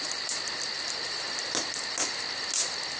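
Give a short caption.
Campfire crackling: irregular sharp pops and snaps.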